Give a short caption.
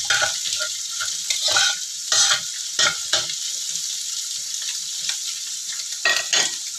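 Scrambled egg and sliced sausage sizzling in oil in a wok, with a spatula repeatedly stirring and scraping against the pan.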